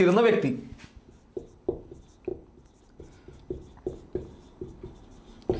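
Marker pen writing on a whiteboard: a run of short, light strokes and taps, a couple a second, starting about one and a half seconds in.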